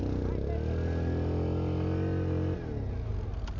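ATV engine revved up sharply and held at high revs for about two seconds, then dropping back to a lower, uneven running.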